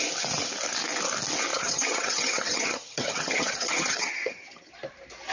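A spoon scraping and clinking against a metal karai while stirring sugar into thick palm-fruit pulp. It is quick and busy for about four seconds, then turns quieter.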